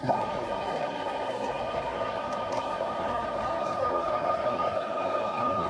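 CNC mill's stepper motors whining steadily as the table traverses, starting with a short rising glide as they speed up and cutting off abruptly as the move ends.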